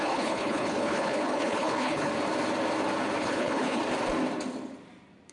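Mini corn sheller thresher driven by a 2 HP electric motor, running with a steady loud whir and rattle. It is switched off about four seconds in and winds down to quiet. A few sharp clicks follow, and a loud noise starts again right at the end.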